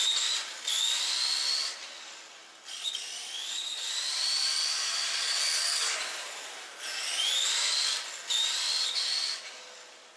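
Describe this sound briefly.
Tamiya Light-Tune brushed electric motor and gears of a TT-01 radio-controlled car whining as it accelerates in repeated bursts.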